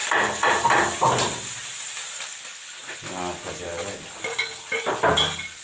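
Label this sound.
frying pan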